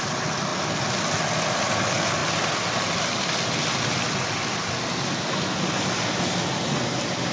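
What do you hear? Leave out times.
Heavy articulated lorries driving slowly past on wet tarmac: diesel engines running under a steady wet hiss from the tyres.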